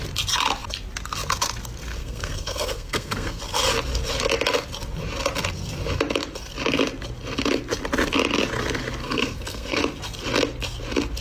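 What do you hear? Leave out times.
Crushed ice being bitten and chewed close to the microphone.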